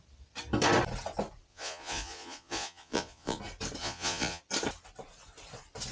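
Rigid foam insulation board being handled and pushed into place against a camper's wooden wall framing: a string of short knocks, taps and scrapes, with a louder thump about a second in.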